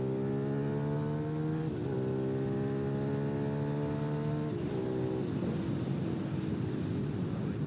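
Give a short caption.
Suzuki SV650's 645 cc V-twin engine pulling hard while the motorcycle is ridden.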